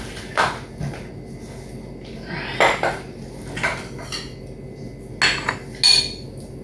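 Dishes and cutlery clinking and knocking as they are handled: about half a dozen separate clatters, the two sharpest about five seconds in, the last of them ringing briefly.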